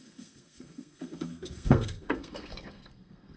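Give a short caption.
A draft horse being harnessed in a wooden stall.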